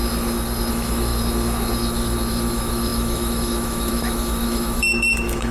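PCE-RT 2300 profilometer's motorized sensor drawing its diamond stylus across a roughness standard, heard as a faint steady electric hum. About four and a half seconds in, the tester gives a brief series of high beeps as the measurement finishes.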